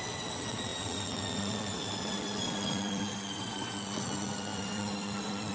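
Candy front-loading washing machine on its final high-speed spin: the drive motor's high whine slowly falls in pitch over a steady low hum.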